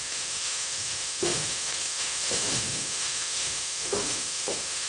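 Diced mixed vegetables sizzling as they sauté in olive oil in a kadhai, stirred with a wooden spatula that scrapes the pan and knocks against it a few times.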